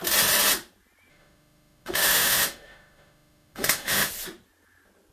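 Arc welder laying short tack welds on a steel car sill panel: three bursts of about half a second each, the last one broken into two quick pulses.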